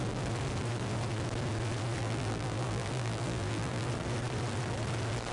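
Rally car's engine running hard at steady revs, heard inside the stripped cabin, with a constant rush of gravel and road noise.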